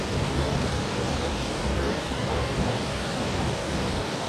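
Waterfall rushing, a steady, unbroken wash of falling water.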